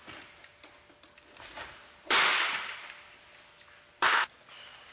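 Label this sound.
catcher's mitt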